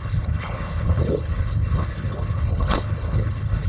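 Outdoor ambience: a steady low rumble on the microphone under a thin, constant high whine, with a few faint chirps and one sharp click about three seconds in.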